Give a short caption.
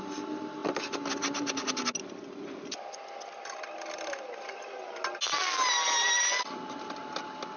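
Metalworking on thin sheet steel.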